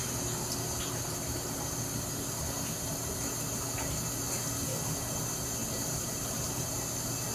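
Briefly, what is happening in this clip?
Steady hum and hiss of a running distillation column and its pumps, with a watery, pump-like quality.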